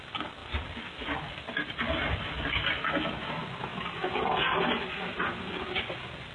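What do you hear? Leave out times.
Scattered light clicks and taps.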